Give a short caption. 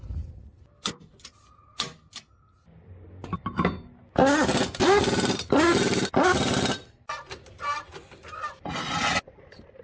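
Power impact wrench running lug nuts onto a steel wheel in about four short loud bursts, each sweeping in pitch.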